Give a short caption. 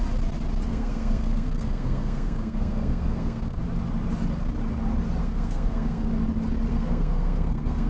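City street traffic.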